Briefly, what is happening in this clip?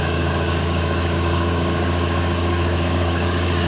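Cummins ISX straight-six diesel in an International ProStar truck pulling steadily under load.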